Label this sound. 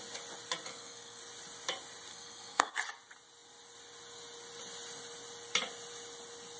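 grill tongs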